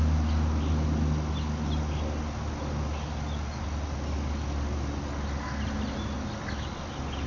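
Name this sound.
engine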